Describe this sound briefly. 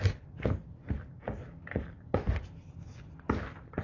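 Wooden spoon stirring and turning a mix of chopped herbs, rice and cooked split peas in an enamel bowl.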